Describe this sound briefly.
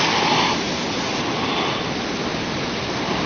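Steady outdoor hiss of wind on the microphone.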